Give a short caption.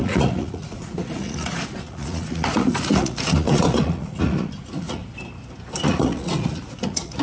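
Irregular knocks, clunks and scrapes of a replacement refrigerator compressor being handled and set down into the fridge's compressor compartment.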